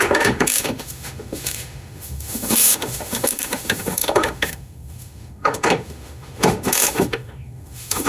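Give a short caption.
Socket ratchet clicking in short, irregular bursts as the upper engine mount nuts and bolts are worked loose.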